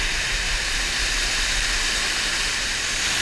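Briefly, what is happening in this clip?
Waterfall water rushing steadily as white water.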